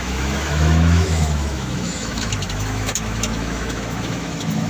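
Vehicle engine and road noise heard from inside the cab while driving, the engine swelling briefly about half a second in, with a few light clicks in the middle.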